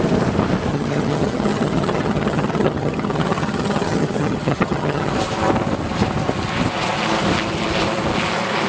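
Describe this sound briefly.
Heavy-lift helicopter flying overhead and away, its rotor and engines running steadily.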